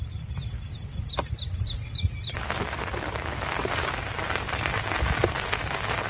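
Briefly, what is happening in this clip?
Steady rain pattering on the pond and the bankside vegetation.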